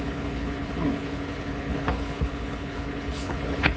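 Steady hum of running machinery with a few fixed tones, and a couple of short light taps as cards are laid on the tabletop, about two seconds in and near the end.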